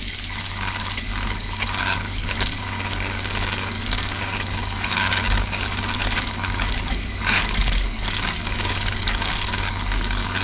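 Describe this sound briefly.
Off-road 4x4's engine running as it drives over a rough dirt track, with a constant low rumble and short knocks and rattles from the bumps.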